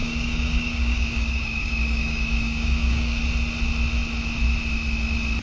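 Triumph Tiger 800 XCA adventure motorcycle riding at steady speed on a dirt road: a steady engine hum under heavy wind rumble on the microphone. It cuts off abruptly near the end.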